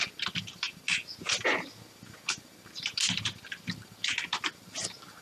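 Typing on a computer keyboard: separate keystrokes at an uneven pace, with short pauses between small runs of keys.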